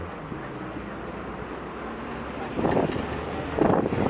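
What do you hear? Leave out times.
Wind buffeting the microphone.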